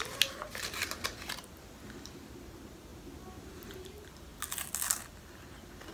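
Candy wrapper crinkling and tearing in quick crackles for about two seconds as a chocolate-covered wafer candy is unwrapped. About four and a half seconds in, a short crunchy burst as the wafer candy is bitten.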